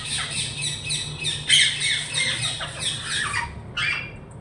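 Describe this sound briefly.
Rose-ringed parakeet calls.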